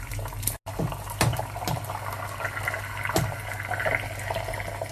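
Eggs frying in hot extra virgin olive oil in a nonstick pan, the oil sizzling steadily with frequent crackles and sharp pops.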